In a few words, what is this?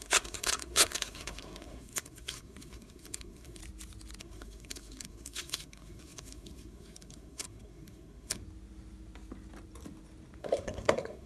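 plastic film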